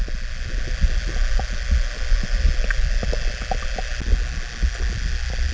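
Muffled underwater audio from a camera moving through kelp: a steady low rumble of water around the camera housing, with scattered soft clicks and knocks.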